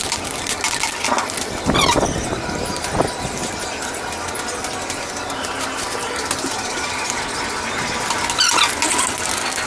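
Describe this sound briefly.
Handling noise from cut plastic bottles and wire being worked by hand.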